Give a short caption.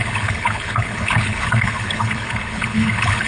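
River rapids: water rushing and splashing against the bow of a kayak, a steady rush with many small irregular splashes and slaps of water on the hull.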